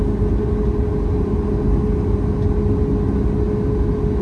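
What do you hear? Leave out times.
Steady cabin noise of a Boeing 737 MAX 8 taxiing, its CFM LEAP-1B turbofan engines running at low thrust: a constant hum with a steady tone over a low rumble, heard from a window seat over the wing.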